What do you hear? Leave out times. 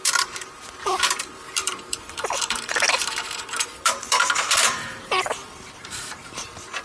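Irregular metallic clicks and clinks of tools and steel parts being handled on a lathe bed, some ringing briefly.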